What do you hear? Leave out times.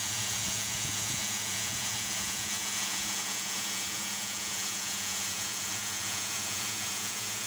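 Pressure washer running steadily, its jet hissing against a stone wall over the low, even hum of the pump.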